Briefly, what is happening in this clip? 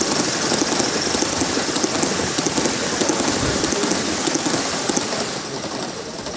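Gauge 1 live-steam model locomotives running past on garden track: a rapid, rhythmic chuffing and clatter of wheels on rails, with a steady high hiss over it.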